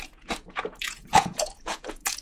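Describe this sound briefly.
Close-miked chewing of spicy braised seafood and mixed-grain rice.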